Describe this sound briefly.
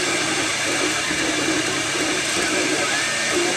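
Desktop filament 3D printer running a print: a steady whir and hiss from its cooling fans, with the stepper motors giving faint whines that shift in pitch as the print head moves.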